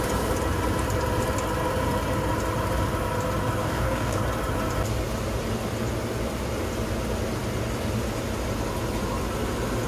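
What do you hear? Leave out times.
Electric rice mill running with a steady motor hum.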